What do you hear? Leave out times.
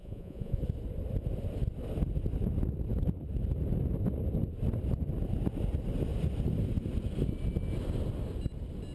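Wind buffeting the microphone of a paraglider pilot's body-mounted camera in flight.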